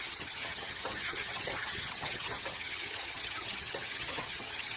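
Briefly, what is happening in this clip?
Water running from an outdoor tap into a concrete basin, splashing as a man washes his face and hands under the stream.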